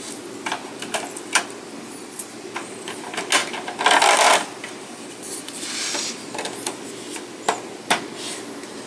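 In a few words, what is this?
electric motor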